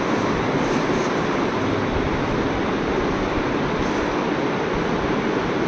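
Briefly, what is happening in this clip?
Steady rushing background noise.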